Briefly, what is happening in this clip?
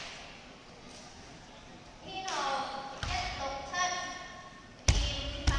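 Foot stamps on a wooden sports-hall floor during a Chen-style tai chi form.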